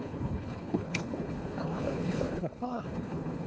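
Wind buffeting the microphone: a steady low rumble and hiss, with a single sharp click a little over half a second in. A man's voice briefly near the end.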